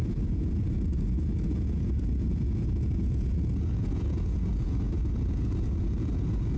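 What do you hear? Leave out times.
Airliner cabin noise: the steady low rumble of the jet engines and airflow in flight, heard from inside the cabin.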